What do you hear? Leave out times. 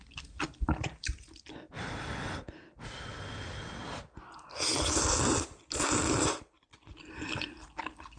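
Close-miked eating of spicy ramyun noodles.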